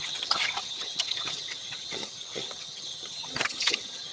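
Scattered soft clicks and knocks from hands and a knife working on a raw mithun rib section, over a steady high insect buzz.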